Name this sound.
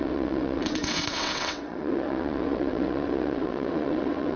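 MIG welder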